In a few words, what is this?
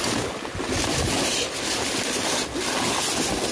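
rustling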